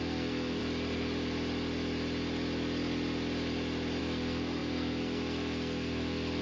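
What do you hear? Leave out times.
Steady, even machine hum with no change in pitch or level.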